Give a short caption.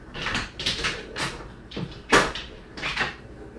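Whirlpool WFO3P33DLXUK dishwasher in its final rinse.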